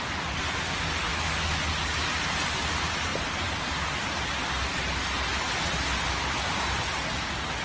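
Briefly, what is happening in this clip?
Steady, loud rushing of a muddy flash flood pouring down a stepped concrete channel, mixed with the tyre hiss of traffic on the wet road beside it.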